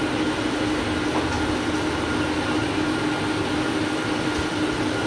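Steady background hum with a low rumble and one constant mid-pitched tone, the even noise of room machinery.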